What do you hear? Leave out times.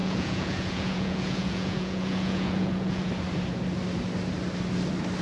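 Boat's outboard motor running steadily under way, a constant engine hum beneath the rush of water and wind buffeting the microphone.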